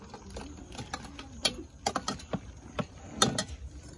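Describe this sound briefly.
Irregular knocks and clatter of plastic bowls and plates as food is scooped from a large plastic basin and served.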